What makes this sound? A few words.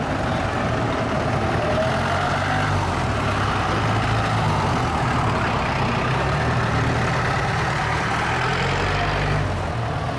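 jeep engine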